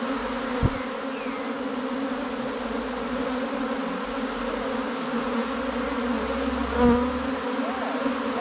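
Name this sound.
bee swarm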